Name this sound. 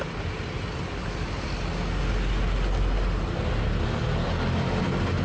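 vehicle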